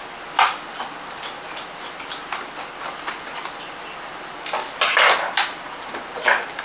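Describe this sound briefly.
Irregular clicks and light knocks of a Nikon SB900 flash's plastic housing being worked apart by hand, with a screwdriver against the case.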